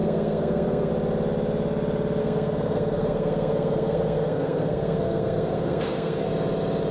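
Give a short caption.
Air compressor of a stopped Keihan train running steadily with a fast, even chugging, echoing in the underground station.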